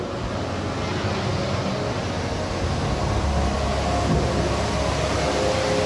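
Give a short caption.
Ambience of a busy indoor exhibit hall.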